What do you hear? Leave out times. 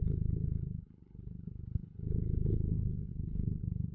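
Domestic cat purring.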